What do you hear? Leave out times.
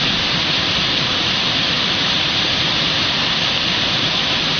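Fast stream rushing and splashing over boulders in white-water rapids, a steady, unbroken rush of water.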